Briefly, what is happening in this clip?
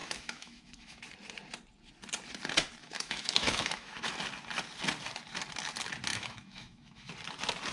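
Clear plastic packaging bag crinkling in irregular bursts with short pauses, as a hand rummages inside it for small acrylic snowflake shapes.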